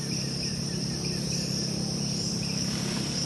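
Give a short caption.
Insects chorusing in a steady, high-pitched drone, over a steady low hum.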